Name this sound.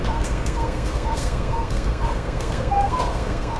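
pulse oximeter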